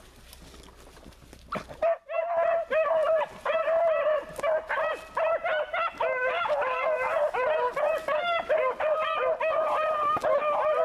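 Several beagles baying together in a continuous, overlapping chorus of repeated howling barks, starting suddenly about two seconds in after a quieter opening.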